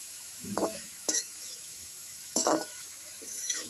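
Metal spatula stirring and scraping sliced bitter gourd, potato and prawns around a metal frying pan, about four separate strokes, over a faint steady sizzle of the frying vegetables.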